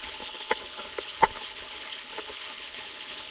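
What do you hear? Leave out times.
Steady hiss of running water from a small waterfall and stream.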